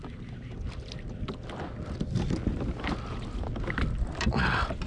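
Wind buffeting the microphone and water lapping at a kayak's hull, with scattered small clicks and knocks and a brief hiss about four and a half seconds in.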